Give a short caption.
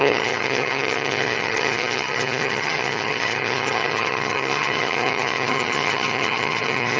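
Centre lathe starting up.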